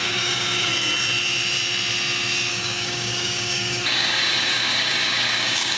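A table saw running steadily, its tilted blade chamfering the edge of a wooden frame. About four seconds in it gives way abruptly to a disc sander's motor running with a different steady hum.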